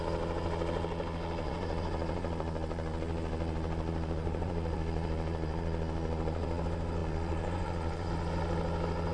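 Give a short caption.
Small helicopter hovering, its rotor and engine making a loud, steady drone with a deep, even throb.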